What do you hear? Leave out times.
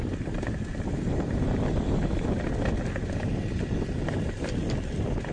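Wind rushing over the microphone of a mountain bike being ridden over a rough, stony dirt track, with tyre crunch and scattered rattles and knocks from the bike over the bumps.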